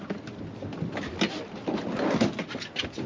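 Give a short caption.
Irregular knocks and clatter on a fishing boat's deck, over a steady wash of wind and water noise.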